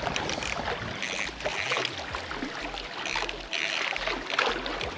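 A spinning reel being cranked to bring in a hooked fish, with small waves lapping on a rocky shore.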